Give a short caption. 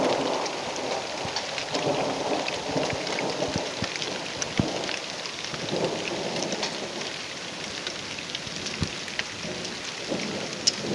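Thunderstorm: rain falling, with many single raindrops ticking sharply, while thunder rumbles in repeated rolling waves.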